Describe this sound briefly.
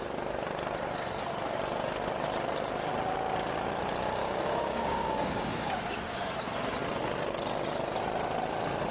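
Rental go-kart engines running hard on board a kart lapping an indoor track, the engine note rising and falling again and again as the karts speed up and slow for the corners, over a steady wash of road and wind noise.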